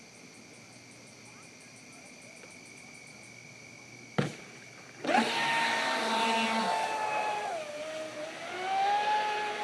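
Insects trilling steadily, then a sharp click about four seconds in. Under a second later the Traxxas Spartan RC boat's brushless electric motor comes in loud with a high whine, dips in pitch briefly and climbs back.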